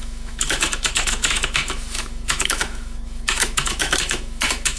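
Typing on a computer keyboard: quick runs of key clicks broken by short pauses.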